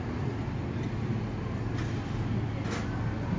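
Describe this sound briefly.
Restaurant dining-room ambience: a steady low hum over a constant background haze.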